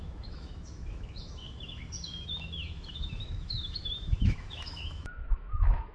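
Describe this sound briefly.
Small birds chirping and singing over a steady low rumble.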